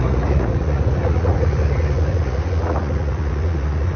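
Low, steady rumble of a sportfishing boat's twin Caterpillar C-12 diesel engines, with wind buffeting the microphone.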